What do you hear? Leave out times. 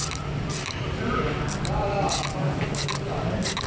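Soapy water foaming and crackling on a leaking car A/C condenser as refrigerant escapes through it.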